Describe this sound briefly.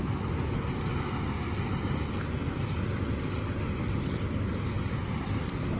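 Hira self-propelled combine harvester running under load while harvesting wheat: its diesel engine and threshing machinery make a loud, steady drone that eases off slightly as the machine moves away.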